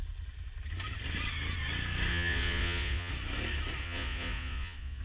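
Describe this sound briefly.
Can-Am Renegade XMR 1000's V-twin engine revved hard in about five long surges, dropping back to idle between them, while the tyres spin in mud and snow with the ATV dug into a rut.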